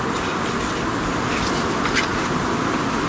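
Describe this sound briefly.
Thin wooden sticks knocking and clicking against each other as they are handled and laid into a stick wall: a few sharp clicks.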